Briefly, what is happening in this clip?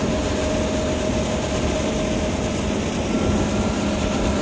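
Heavy diesel machinery, a motor grader at work spreading gravel, running steadily with a dense, even rumble.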